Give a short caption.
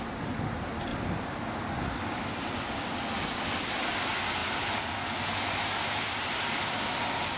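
Steady rain hiss mixed with the idling engine of a fire engine pumper waiting in the station bay, with a few short knocks.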